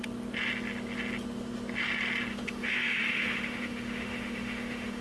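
Smartphone timer's scrolling picker wheel ticking in three short runs as the hours are set, with a couple of light taps, over a steady low hum.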